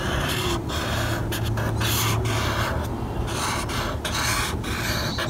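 Thick Sharpie felt-tip marker scratching across paper in a run of quick, short back-and-forth strokes as zigzag grass is drawn. The marker is not drawing well.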